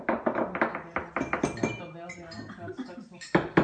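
Metal cupping spoons clinking against ceramic coffee-cupping bowls, many short strikes in quick succession, with two louder ones near the end.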